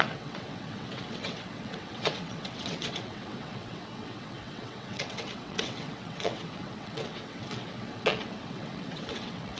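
Kitchen knife slicing red chillies on a cutting board: irregular sharp taps of the blade hitting the board, with a low steady hum behind.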